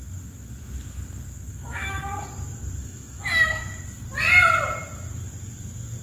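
Tabby kitten meowing three times in quick succession, the third meow the loudest.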